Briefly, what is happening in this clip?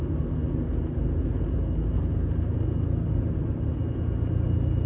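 Steady low rumble of a jet airliner's engines heard from inside the passenger cabin.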